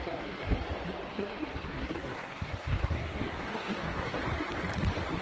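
Steady rushing of a creek running high after rain.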